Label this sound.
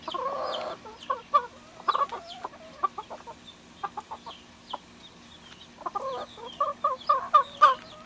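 chicken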